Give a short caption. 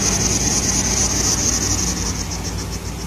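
Soft scratchy rustling that swells and fades as a cat paws at a hedgehog on a towel, over a steady low hum.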